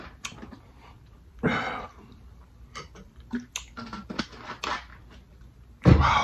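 Close-miked mouth sounds of a person chewing jerk pig tails: scattered small wet clicks and smacks, with two louder noisy bursts about one and a half seconds in and near the end.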